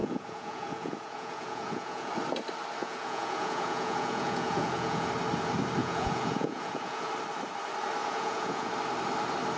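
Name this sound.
combine harvester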